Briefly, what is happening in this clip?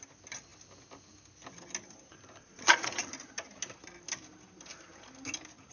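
Scattered clicks and rustles of hands handling the plastic parts and ribbon cables of an inkjet printer.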